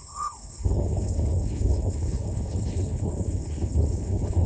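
Garden ambience: insects keep up a steady high drone, and a bird gives one short falling call near the start. About a second in, a low rushing noise sets in and stays.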